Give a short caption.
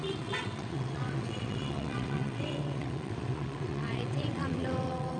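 Auto-rickshaw engine running steadily in heavy traffic.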